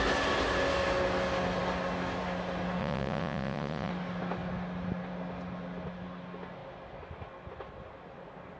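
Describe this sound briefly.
A Eurostar high-speed train passing at speed.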